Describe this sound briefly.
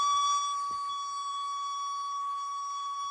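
Steam whistle of steam locomotive B 5112: a rush of hissing steam.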